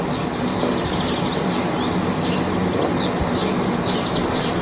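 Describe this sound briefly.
Small birds chirping and twittering in the background, many short high notes, over a low steady hum.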